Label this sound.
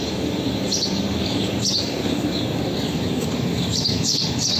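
bird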